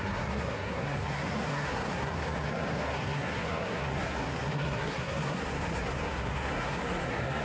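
Outboard motor of a small inflatable rescue boat running steadily, with water and wind noise on the microphone.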